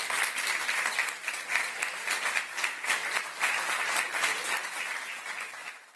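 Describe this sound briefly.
Audience applauding.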